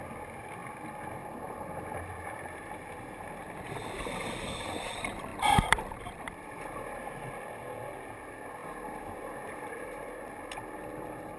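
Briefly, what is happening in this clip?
Underwater sound picked up by a camera near the seabed: a steady rushing noise with a faint steady hum.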